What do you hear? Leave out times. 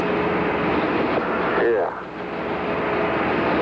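Steady hiss from an open radio link.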